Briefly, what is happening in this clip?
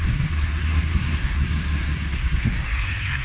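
Nissan Patrol off-roader's engine running at low revs as it crawls up a rocky track.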